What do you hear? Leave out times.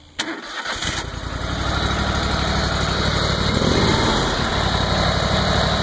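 Riding lawn mower's 22-horsepower Kohler engine started by its electric starter, powered from a supercapacitor module instead of a battery.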